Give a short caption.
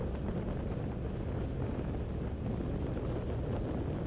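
Wind buffeting the microphone over the low, steady rumble of a moving vehicle on the road.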